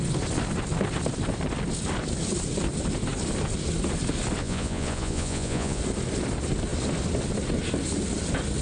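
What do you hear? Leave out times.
PKP Ol49 steam locomotive running and picking up speed, heard from the side of its cab. Steady rushing wind buffets the microphone over the engine's running noise.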